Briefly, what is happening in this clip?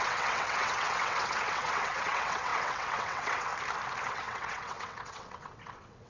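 An audience applauding steadily.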